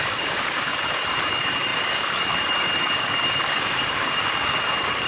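Helicopter hovering, heard from the open cabin door: a steady, loud rush of engine and rotor noise with a high, steady turbine whine.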